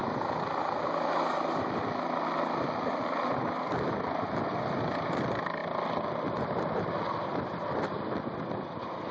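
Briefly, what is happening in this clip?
Air ambulance helicopter lifting off and climbing away.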